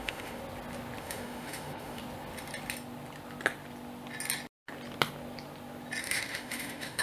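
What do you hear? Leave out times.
A cat eating dry kibble from a metal plate: faint, scattered crunches and clicks.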